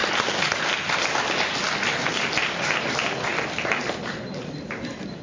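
Audience applauding: a dense patter of many people clapping that thins a little near the end and then cuts off suddenly.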